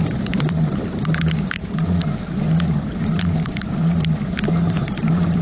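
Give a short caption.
Native Titan Propel kayak pedal drive whirring as it is pedalled.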